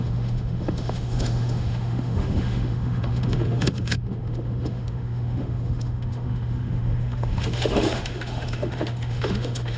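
Steady low hum of a machine running aboard a bass boat, with scattered handling clicks and a sharp knock about three and a half seconds in as the livewell area is worked.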